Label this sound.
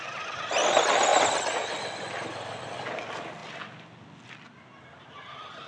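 RC car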